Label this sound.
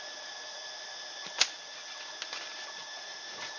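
insects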